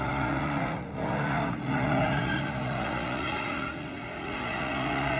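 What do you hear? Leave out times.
A lowered pickup truck doing donuts: the engine held at high revs, rising and falling, while the spinning rear tyres squeal continuously on concrete.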